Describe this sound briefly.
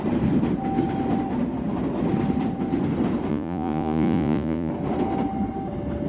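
A diesel-hauled passenger train, a CC 201 diesel-electric locomotive and its coaches, rumbling past with wheel clatter.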